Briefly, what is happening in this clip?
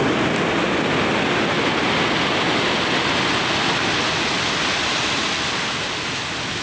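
High-tide ocean surf breaking and washing up a sandy beach as a steady rushing noise.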